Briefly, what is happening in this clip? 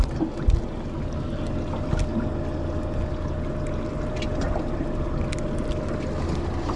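Steady low hum with a faint steady whine from a Minn Kota electric trolling motor holding the skiff in place on spot-lock.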